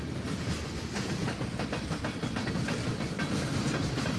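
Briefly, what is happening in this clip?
Freight train cars (tank cars, boxcars and covered hoppers) rolling past, their steel wheels on the rail making a loud, steady rumble full of rapid clattering clicks.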